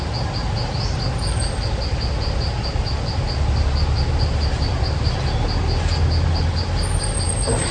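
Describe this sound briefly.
Insects trilling steadily in a fast, even, high-pitched pulse.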